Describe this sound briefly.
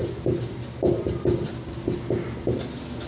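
Marker pen writing on a whiteboard as words are lettered onto a graph.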